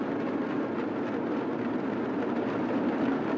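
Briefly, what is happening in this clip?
A large group of damaru, hand-held hourglass drums, rattled together so that the strokes merge into one steady, dense roll.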